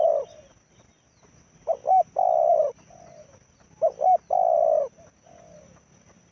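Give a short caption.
Spotted dove cooing.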